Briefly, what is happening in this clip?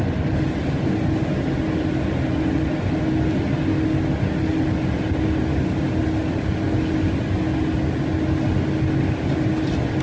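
Steady mechanical hum with a constant low tone.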